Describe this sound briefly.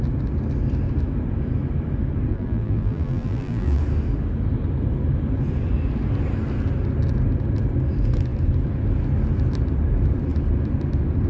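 Car interior road noise from a dashboard camera on a moving car: a steady low rumble of tyres and engine, with small clicks and a couple of brief louder bumps.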